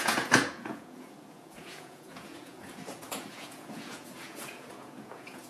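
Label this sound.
knocks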